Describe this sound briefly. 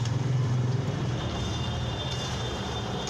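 A metal spatula stirring and scraping potato and raw-banana pieces around an oiled kadhai.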